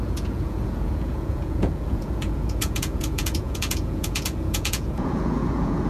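Steady low drone of an airliner cabin. From about three seconds in comes a quick run of clicking taps, long acrylic fingernails tapping on the lavatory's plastic wall panels.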